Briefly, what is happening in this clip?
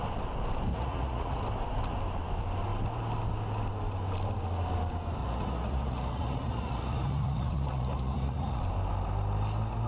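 Touring motorcycle engine running while under way, its pitch shifting up and down as the rider speeds up and eases off through the bends, over a steady rush of wind and road noise.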